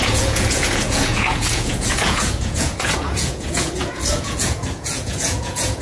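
Irregular clicks and taps, a few a second, over a low rumble: steps on wet concrete and the phone rubbing in the hand of someone walking while filming.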